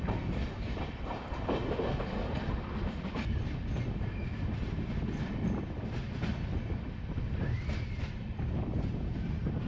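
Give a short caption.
Passenger train of LHB coaches running at speed, heard from an open coach window: a steady rumble of wheels and wind with a quick, irregular clickety-clack of the wheels over rail joints.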